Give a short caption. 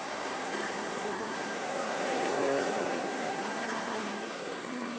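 Crane truck's engine running steadily while its crane works.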